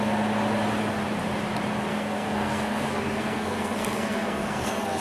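Steady running noise of a single-deck city bus heard from inside the passenger cabin while it is driving: an even engine and drivetrain hum with road noise and a few faint rattles.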